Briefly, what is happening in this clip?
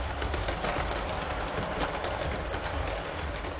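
Model electric trains running on a layout's track: a low motor hum with the rattle and clicking of wheels over the rails.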